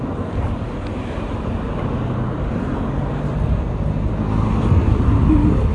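Street traffic noise with wind buffeting the microphone, growing louder in the second half.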